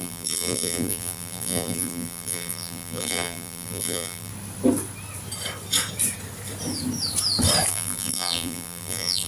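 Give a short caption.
Thin wooden sticks and twine handled against a wooden-framed wire-mesh bird trap.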